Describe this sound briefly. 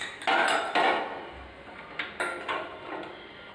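Sharp metallic knocks and clanks of a steel saucepan being set on a gas stove's burner grate and handled. There are several light knocks.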